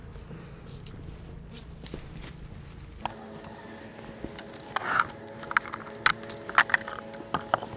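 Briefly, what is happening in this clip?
Honey bees buzzing.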